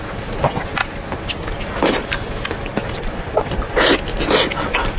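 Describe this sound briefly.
A person eating braised sheep head meat close to a clip-on microphone: irregular wet chewing, lip smacks and sucking at meat and bones, with a few longer slurps, and the rustle of plastic gloves as the meat is torn apart.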